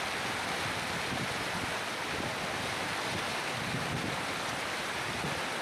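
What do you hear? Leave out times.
Steady rushing of a swollen, muddy river in flood after heavy rain, running high and fast.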